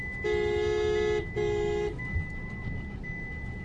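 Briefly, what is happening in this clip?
Vehicle horns honking in a slow traffic jam, heard from inside a car.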